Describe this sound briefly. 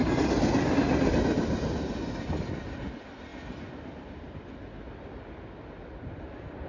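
Freight cars of a manifest train rolling past on steel wheels, a loud steady rumble.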